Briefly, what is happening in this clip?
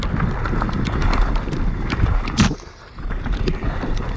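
YT Capra enduro mountain bike ridden fast down a forest dirt trail: wind buffets the action camera's microphone over tyre noise on the dirt, with constant rattling and knocking from the bike over bumps.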